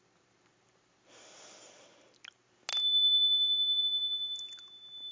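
Small handheld metal chime bar struck once about two and a half seconds in, ringing a single high, clear tone that slowly pulses and fades, marking the close of a deep-listening meditation.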